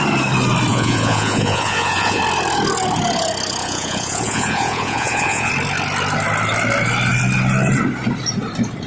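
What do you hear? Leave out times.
Mahindra tractor's diesel engine labouring under load as it hauls a loaded trailer through mud. The revs climb and fall again and again, with black smoke from the exhaust as it strains.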